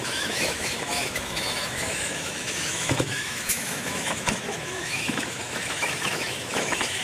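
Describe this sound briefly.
Radio-controlled monster trucks racing on concrete: motors and gears whining and tyres scrubbing, with several sharp knocks as the trucks hit ramps and land from jumps.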